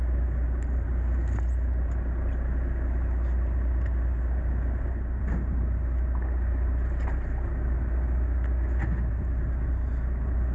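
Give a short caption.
Fishing boat's engine running under way, a steady low drone with wind and water rush over it.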